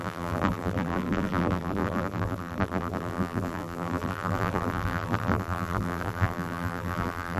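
Wind buffeting and rumbling on a riding camera's microphone, with the low rumble of a motorcycle underway beneath it and small crackles throughout.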